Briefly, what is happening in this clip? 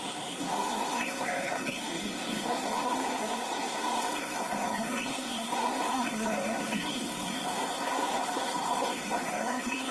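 Large-format DIY 3D printer working.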